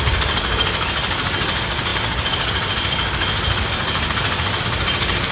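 Steady low fluttering rumble and hiss of breeze on the microphone, with faint steady high tones above it.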